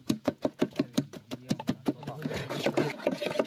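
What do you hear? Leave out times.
Wooden spoon stirring and mashing chopped fruit in a large aluminium pot.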